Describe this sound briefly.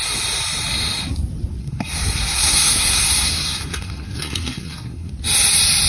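Air blown hard through a plastic straw into a sandy antlion pit to blow the sand away.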